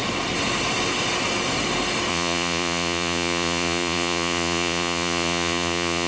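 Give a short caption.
Steady cockpit noise inside a Tornado GR4 in flight: hiss from its twin RB199 turbofan engines and the airflow.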